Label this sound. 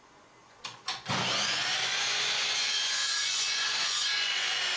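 mitre saw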